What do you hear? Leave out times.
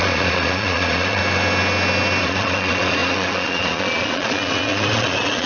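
Viper 535 turbojet of a BAC Strikemaster running on a ground run, heard from the cockpit: a steady loud whine over a low hum.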